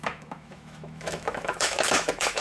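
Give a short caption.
Action-figure packaging being handled and opened: crinkling and rustling in several bursts, with sharp clicks and snaps and short pauses between.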